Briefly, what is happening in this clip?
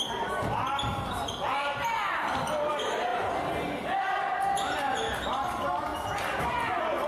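Basketball being dribbled on a hardwood gym floor, bouncing again and again, under the steady talk of spectators, with the echo of a large gym.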